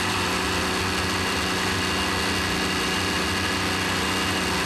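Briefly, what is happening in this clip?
John Deere tractor's diesel engine running steadily while driving along the road.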